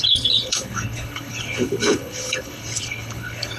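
A few soft clicks and smacks of people eating rice by hand from steel plates, the loudest about two seconds in, with faint bird chirps near the start.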